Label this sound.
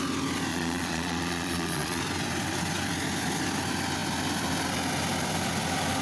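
combine harvester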